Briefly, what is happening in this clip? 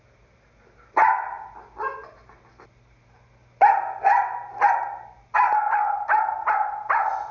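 Small black-and-white terrier barking in short bursts of two or three barks with pauses between.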